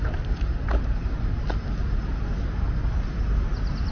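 Steady low rumble of distant road traffic in an open city park, with a few faint ticks and a short high chirp about three seconds in.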